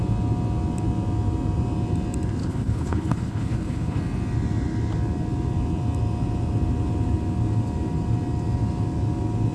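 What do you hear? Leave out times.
Jet airliner cabin noise from the turbofan engines and airflow.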